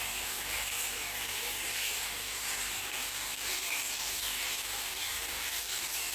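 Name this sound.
running water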